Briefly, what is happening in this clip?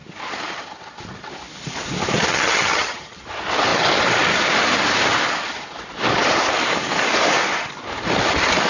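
Wind buffeting the phone's microphone.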